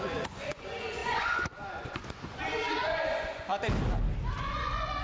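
Players shouting and calling out during an indoor basketball game, with several sharp thuds of the ball bouncing on the court.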